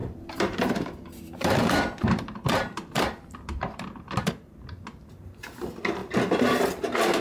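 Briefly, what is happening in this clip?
Stainless steel food containers and lids clinking and knocking as they are handled and stood upright in a kitchen drawer: a series of separate clatters with short pauses between.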